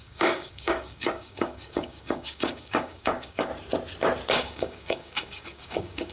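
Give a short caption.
A kitchen knife sawing down through a baked strawberry crumble cake.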